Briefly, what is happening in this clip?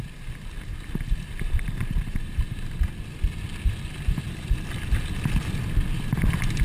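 Trek Fuel EX full-suspension mountain bike rolling fast over a dirt trail: a low wind rumble on the camera's microphone with constant rattling and knocking from the bike over the bumps.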